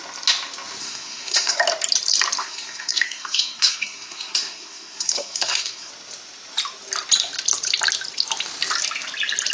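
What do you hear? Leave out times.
Thin stream of kitchen tap water falling onto cupped hands and a bathing budgie, with irregular splashes and drips into a stainless steel sink.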